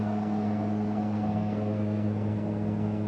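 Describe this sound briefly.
Super Petrel LS light aircraft's engine and propeller running at takeoff power, heard inside the cockpit: a loud, steady drone.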